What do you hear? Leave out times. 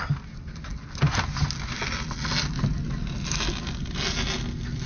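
Anti-slip grip tape being worked by hand on wooden boat stairs: a run of short scraping and peeling noises.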